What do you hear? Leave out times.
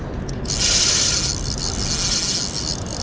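Spinning fishing reel under load from a hooked fish.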